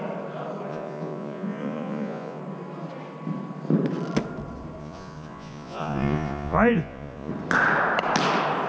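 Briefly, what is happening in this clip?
Occasional sharp knocks of a cricket ball struck with a bat and hitting the floor and nets.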